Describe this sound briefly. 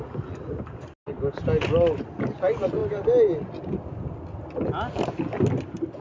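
Men's voices speaking in short bursts over a steady low rumble of wind on the microphone.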